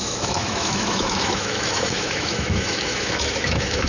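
Kitchen faucet running, a steady stream of water splashing into a plastic colander in a stainless steel sink, with a few soft knocks near the end.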